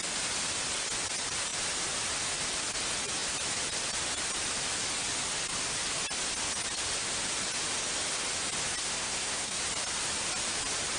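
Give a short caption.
Steady, unchanging white noise: an even hiss, strongest in the high frequencies.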